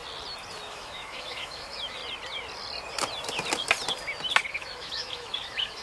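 Several birds singing and chirping at once, a busy chorus of short calls. Three or four sharp clicks or knocks break in around the middle.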